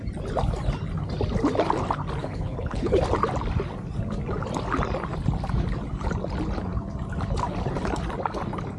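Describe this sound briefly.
Kayak paddle strokes through the water, with irregular splashes and drips off the blades, over a steady low rumble.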